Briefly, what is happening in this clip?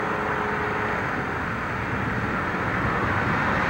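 A car approaching along a wet road and passing close by.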